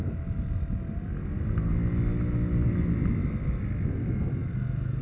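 Mondial 50 Revival scooter being ridden, its small engine running under heavy wind rumble on the microphone. About one and a half seconds in, the engine's pitch swells up and falls back, and it steadies near the end.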